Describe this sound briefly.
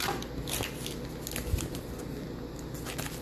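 Foil wrapper of a Topps Chrome trading-card pack crinkling in the hands.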